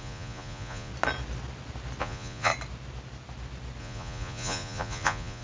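Metal bangles on a drawing wrist clinking faintly a handful of times, with a brighter cluster of clinks about four and a half seconds in, over a low steady hum.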